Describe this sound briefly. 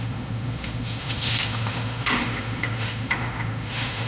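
Small ratchet with a T30 Torx bit clicking on a seized brake disc retaining screw, with metal clinks against the disc. The clicks are irregular and sharp, a few with a brief metallic ring.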